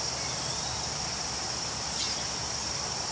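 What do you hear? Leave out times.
Lakeside summer ambience: a steady high-pitched drone of insects, with short downward-sliding bird calls breaking in now and then.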